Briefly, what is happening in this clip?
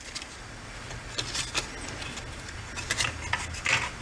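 Compressed-air blow gun blasting dust and debris out of a chainsaw's engine housing and flywheel area, in three hissing blasts.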